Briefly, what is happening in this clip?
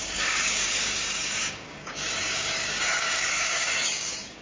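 Mazak Integrex 30 CNC lathe running with a steady hum.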